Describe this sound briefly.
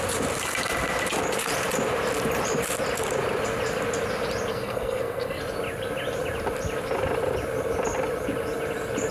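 A flock of spot-billed pelicans splashing down onto water.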